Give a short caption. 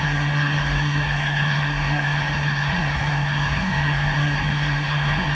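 Cessna 172's piston engine and propeller droning steadily in flight, heard from inside the cabin, a constant low hum with a steady rush of air over it.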